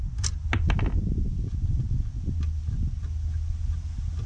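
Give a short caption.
Scattered clicks and taps of hands and a tool working loose the 8 mm bolts on the metal flap under a Ford Transit driver's seat, over a steady low rumble.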